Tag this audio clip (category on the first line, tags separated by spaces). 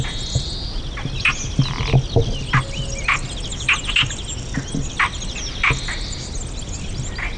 Sound effects > Animals
NATURE FROGS WILDLIFE LAKE BIRDSONG